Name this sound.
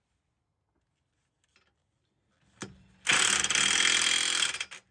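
impact wrench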